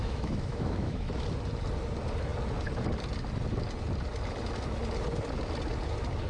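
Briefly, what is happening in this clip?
Steady rush of wind buffeting the camera microphone on a mountain bike descent, with the tyres rolling over sandstone and packed dirt.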